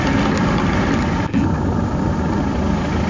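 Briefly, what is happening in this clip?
Steady distant engine hum from the airport apron, with a few sharp clicks.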